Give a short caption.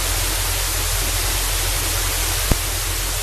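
Loud, steady static hiss with a low electrical hum, the noise of a livecam's audio line.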